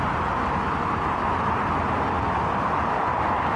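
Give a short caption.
Steady outdoor background rush with no distinct events: an even, unchanging noise with no clear engine note or clicks.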